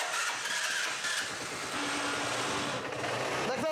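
TVS Metro ES motorcycle's engine started on its electric self-starter and running steadily, with a man's voice coming in near the end.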